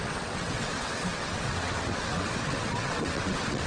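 Steady rushing of pumped water pouring over the artificial standing wave of a surf pool.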